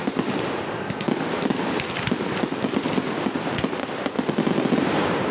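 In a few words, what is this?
fireworks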